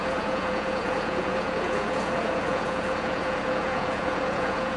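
Steady drone of a running engine, with one constant humming tone throughout.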